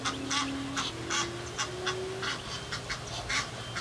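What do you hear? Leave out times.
Waterfowl calling.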